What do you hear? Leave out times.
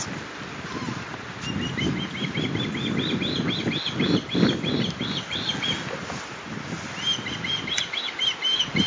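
Osprey fledgling begging calls.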